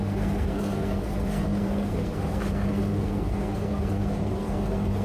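Whirlpool dishwasher running a cleaning cycle: a steady motor hum with a low rumble, with a few faint light scrapes as a cloth wipes the rubber door gasket of a front-loading washing machine.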